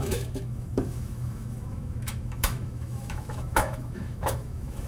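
Scattered clinks and knocks of pans and utensils being handled in a restaurant kitchen, about six sharp ones, over a steady low hum.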